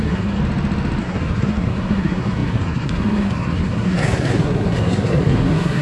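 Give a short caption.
Go-kart engine running hard, heard from on board the kart.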